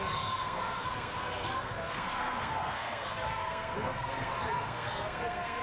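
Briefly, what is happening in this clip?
Indoor basketball game ambience in a large, echoing hall: a basketball bouncing on the wooden court over a steady babble of players' and spectators' voices. Brief high squeaks come in now and then.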